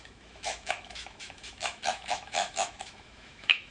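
Facial-mist pump spray bottle spritzed in quick succession, about a dozen short hisses over two or so seconds, then one more short hiss near the end.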